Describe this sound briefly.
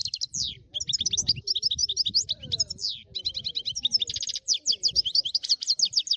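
European goldfinch singing.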